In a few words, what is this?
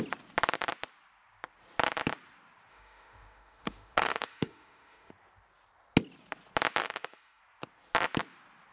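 fireworks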